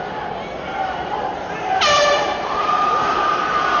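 Air horn sounding a loud, sudden blast about halfway through, held as a steady tone to the end, signalling the start of the round, over crowd chatter.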